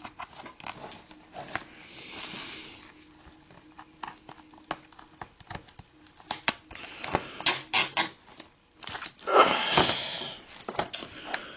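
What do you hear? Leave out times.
Hands handling a plastic Blu-ray case: scattered clicks and crinkling plastic.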